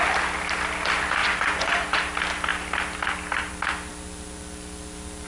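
A church audience's applause dying away: dense clapping thins to a few separate claps, which stop about three and a half seconds in. A steady electrical hum remains.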